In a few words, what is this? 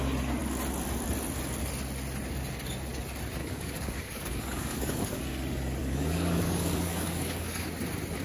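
tractor engine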